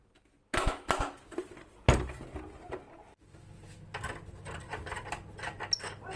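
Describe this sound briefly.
Vintage carpet sweeper being taken apart by hand: its plastic and metal parts knock, click and rattle against each other and the workbench in irregular bursts.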